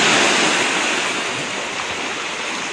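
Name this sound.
sea waves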